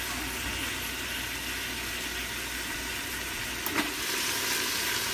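Sliced smoked sausage with onions, garlic and roasted red peppers sizzling steadily in an Instant Pot's inner pot on sauté mode. A single light click sounds about three and a half seconds in.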